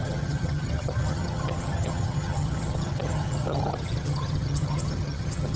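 Small birds chirping over a rice field: short, faint, high chirps, more of them in the second half. Under them is a low rumble of wind on the microphone, with a few sharp clicks.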